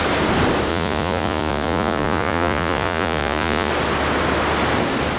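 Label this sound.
ocean waves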